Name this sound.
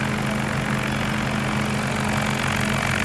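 spraying drone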